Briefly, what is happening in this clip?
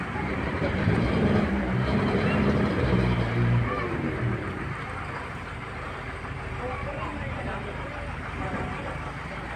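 A steady, noisy background with people talking at times.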